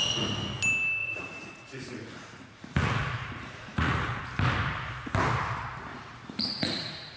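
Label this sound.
basketball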